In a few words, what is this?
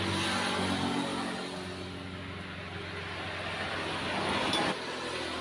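motor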